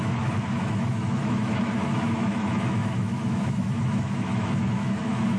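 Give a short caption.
Steady low rumble of wind and rough surf on an outdoor microphone, unbroken, with no distinct calls or knocks.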